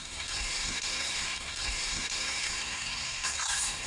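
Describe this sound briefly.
Chopped tomatoes dropped into a hot, oiled non-stick pan of onions and green chillies, sizzling as they fry. A wooden spatula stirs them, scraping and knocking against the pan.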